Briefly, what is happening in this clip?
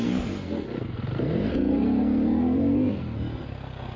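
Enduro dirt bike engines revving and accelerating, the pitch rising and falling again and again with the throttle.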